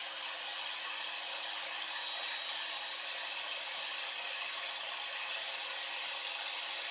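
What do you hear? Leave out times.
Angle grinder running as a CNC spindle, driving a 2 mm milling cutter through aluminium under coolant: a steady high-pitched whine over dense cutting noise.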